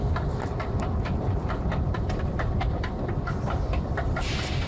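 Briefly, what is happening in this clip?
Escalator running: a steady low mechanical rumble with a regular run of clicks as the metal steps travel.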